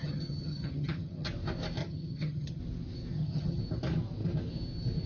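Scattered light clicks and taps as probe wires and their plastic connector are handled and fed through a hole in the oven cavity's metal wall, growing busier about three and a half seconds in, over a steady low hum.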